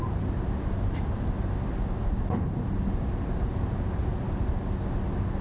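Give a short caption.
Aerial firework shells bursting in the sky.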